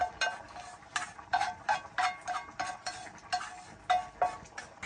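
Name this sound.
cookware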